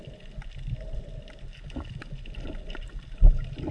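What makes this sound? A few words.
water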